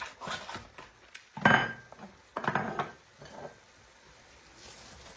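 Kitchen dishes and utensils clattering as they are moved and set down on a worktop. The loudest knock comes just under one and a half seconds in, with a second clatter about a second later, then a soft rustle of a plastic bag near the end.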